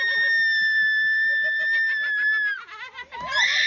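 A woman's long, high-pitched scream of fright, held steady for about three seconds, with people laughing underneath; a second short shriek comes near the end.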